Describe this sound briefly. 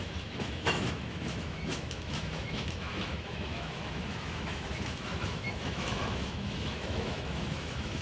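Freight train cars (boxcars, covered hoppers, a centerbeam flatcar) rolling past close by.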